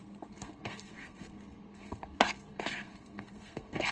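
A metal utensil clinking and scraping against a mixing bowl while raw chicken wings are tossed in jerk seasoning: scattered sharp clicks, the loudest about halfway through, over a faint steady hum.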